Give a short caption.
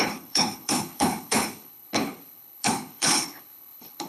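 Small hammer tapping a pin punch to drive a pin in a Tokarev TT-30 pistol held in a vise.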